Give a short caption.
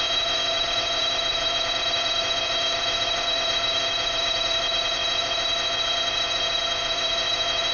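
Steady electrical hum with a thin high-pitched whine, an unchanging set of tones with no crash impact heard.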